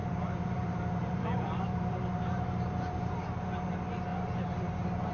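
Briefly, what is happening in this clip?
Vaporetto (Venetian water bus) engine running steadily at cruising speed, heard from inside the passenger cabin as a loud, even drone with a steady whine.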